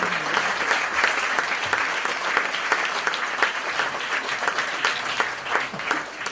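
Audience applauding, a dense patter of many hands clapping that thins out and fades toward the end.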